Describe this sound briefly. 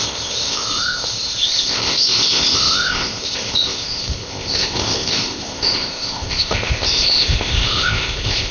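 Rain gun sprinkler spraying a jet of water with a steady hiss, while birds call.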